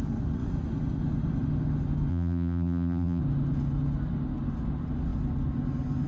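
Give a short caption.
Volvo B11RT coach's 11-litre six-cylinder diesel engine and road noise, heard from inside the passenger cabin while underway.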